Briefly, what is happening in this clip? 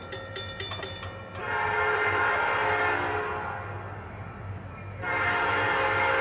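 Grade-crossing warning bell ringing rapidly while an approaching train's locomotive horn sounds the crossing signal. There are two long blasts, a shorter third one, and a fourth long one just starting.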